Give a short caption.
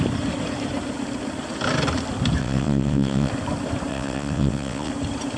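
Wind rumbling on the microphone.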